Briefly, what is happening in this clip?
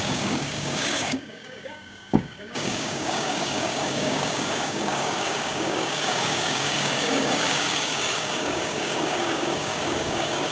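Pressure washer spraying a water jet onto a car's wheel and bodywork.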